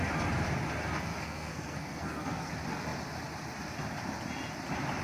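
New Hira 985 combine harvester running steadily while cutting and threshing paddy: a loud, even engine and machinery rumble.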